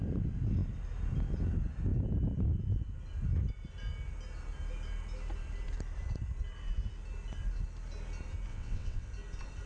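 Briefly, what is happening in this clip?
Wind buffeting the microphone of an action camera carried on a moving bicycle.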